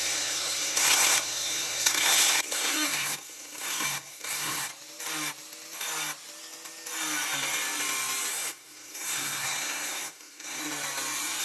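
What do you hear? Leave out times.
Angle grinder with a thin cut-off disc cutting steel plate.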